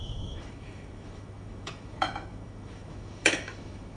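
Night insects chirring steadily, cutting off about half a second in. Then a quiet room with a few faint clinks of tableware; the sharpest comes about a second before the end.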